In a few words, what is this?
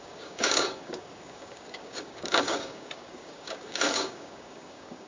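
hand tool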